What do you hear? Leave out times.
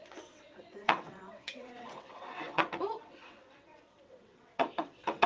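Small bottles and ceramic decor pieces being picked up and set down on a shelf: a string of sharp knocks and clinks.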